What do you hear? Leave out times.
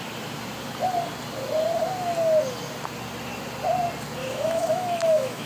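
Dove cooing.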